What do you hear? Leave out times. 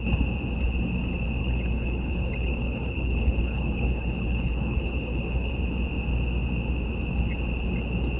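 Crickets trilling in one steady, unbroken high-pitched note, over a low even hiss.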